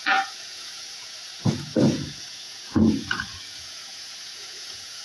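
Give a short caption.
A few sharp taps and knocks as chopped tomatoes are tipped off a plastic chopping board into a stainless steel pot of sukuma wiki.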